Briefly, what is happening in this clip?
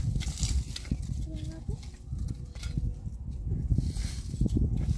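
Loose rocks being lifted and set down by hand: repeated knocks of stone on stone and scraping of gravel and dirt, over a low rumble.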